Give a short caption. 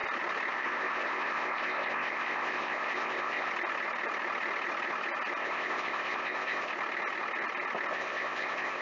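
1993 Ford F-350's 7.3-litre IDI V8 diesel idling steadily, warming up after a cold start.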